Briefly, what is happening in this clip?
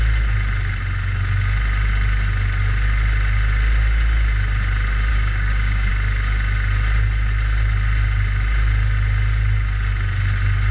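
Racing kart's small engine idling steadily, heard close from a camera mounted on the kart, with the level dipping and rising slightly now and then.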